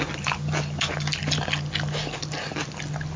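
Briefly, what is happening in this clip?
Close-miked mukbang eating: biting, chewing and crunching of crispy pork belly and vegetables.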